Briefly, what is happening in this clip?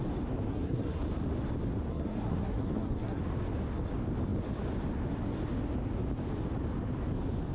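A car driving at a steady cruising speed: a continuous rumble of tyres and engine, with wind noise on the microphone.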